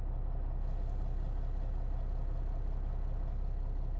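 Heavy-duty 2005 Kenworth truck's diesel engine idling, heard from inside the cab as a steady, low hum.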